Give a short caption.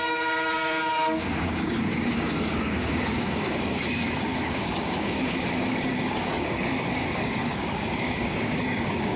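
Benapole Express diesel train passing through a station without stopping. The noise of the approaching train builds.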